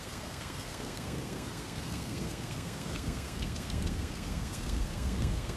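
Steady rain falling, with scattered drop ticks, and a low rumble of thunder building in the second half.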